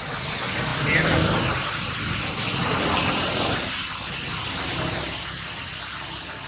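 A distant engine that grows louder about half a second in and slowly fades, over a steady outdoor hiss.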